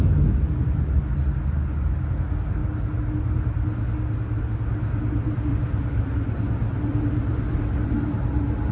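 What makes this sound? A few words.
engine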